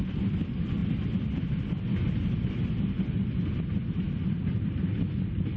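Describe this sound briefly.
Steam-hauled goods train of GWR box vans passing, the wagons' wheels clattering rhythmically over the rail joints.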